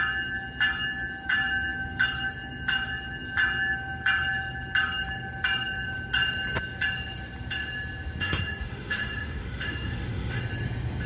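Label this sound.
train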